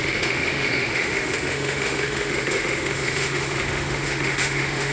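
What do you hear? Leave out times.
Small box truck's engine idling steadily close by, a constant low hum.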